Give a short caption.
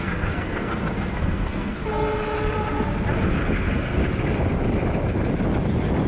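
Passenger train running on Indian Railways track, heard from on board: a steady rumble with rail clatter.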